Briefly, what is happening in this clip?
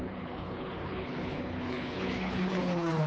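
Engines of a formation of small aerobatic display planes flying overhead, droning louder as they approach.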